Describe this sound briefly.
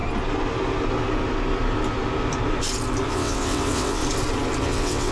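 Shower water running in the train suite's shower cubicle.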